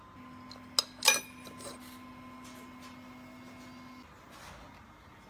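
Benchtop microcentrifuge being loaded: two sharp plastic clicks with a short ring about a second in, as tubes and rotor parts are handled, over a steady low hum that stops about four seconds in.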